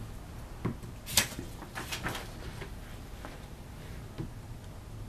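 Sheets of paper being handled and swapped under the camera: a few sharp clicks and taps, the loudest about a second in, a short cluster just after, then fainter ticks.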